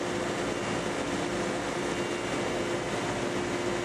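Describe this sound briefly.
125 hp hydraulic marine thruster running steadily, its propeller churning the water into foam: a loud constant mechanical drone with a steady whine over the rush of water.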